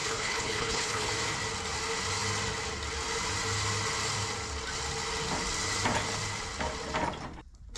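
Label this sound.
shop vacuum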